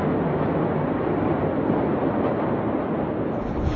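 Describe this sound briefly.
Steady, loud rumbling roar of the Beirut port explosion recorded on a phone, with no single sharp bang.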